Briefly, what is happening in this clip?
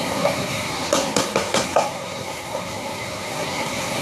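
Spatula stirring and scraping mixed vegetables roasting in a metal pot, with a steady sizzle as the last of their water cooks off.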